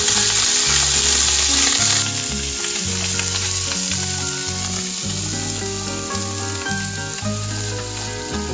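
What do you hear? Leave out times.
Small whole fish frying on a hot iron griddle over a wood fire, a steady sizzling hiss.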